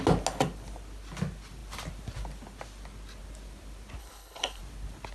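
Makeup brushes clicking and clattering against each other and their cup-shaped holder as they are handled. A quick cluster of clicks comes at the start, then scattered single clicks, with one sharper click near the end.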